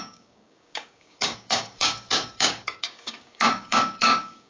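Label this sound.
hammer on anvil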